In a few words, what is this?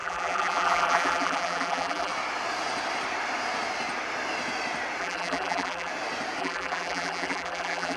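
passenger train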